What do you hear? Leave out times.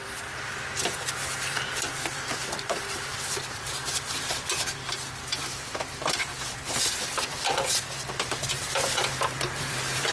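Irregular sharp clicks and rattles from gloved hands feeding a hood release cable along a car's wiring harness and past its plastic clips, over a steady low hum.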